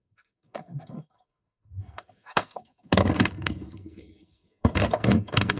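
A plastic die-cutting and embossing machine being pulled across a craft table while cardstock is handled. A few light clicks and paper rustles come first. Then there are two stretches of scraping and clattering, the second near the end as the machine slides into place.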